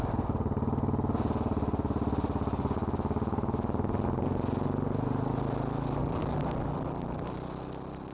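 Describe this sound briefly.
Yamaha Raptor 660 quad's single-cylinder four-stroke engine running along a trail, its pitch rising and falling as the throttle is worked, heard through a poor helmet-cam microphone.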